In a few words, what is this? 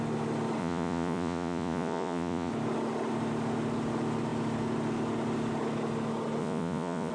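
outboard motor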